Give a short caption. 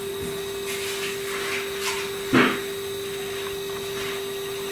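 A steady hum, with a few short knocks scattered through it.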